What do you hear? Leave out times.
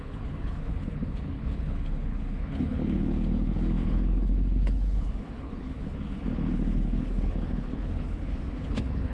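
A car's engine and tyre rumble heard from inside the cabin while driving.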